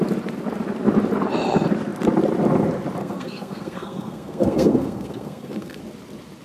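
Rain falling steadily, with louder rumbling swells of low noise that come and go several times. The biggest swell comes about four and a half seconds in, and the whole sound eases off near the end.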